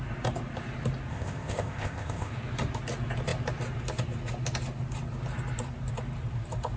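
Light, scattered clicks and taps of small screws and a screwdriver being handled while a folding knife is reassembled, a few taps a little sharper than the rest, over a steady low hum.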